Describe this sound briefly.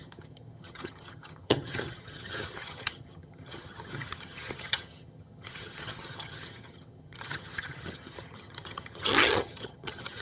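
Handling of a pleated leather Loewe Bracelet Pouch and the small zippered pouches inside it: the bag's metal zip is opened, and pouches are pulled out and set down, giving irregular rustling, scraping and small clicks of leather, fabric and metal hardware.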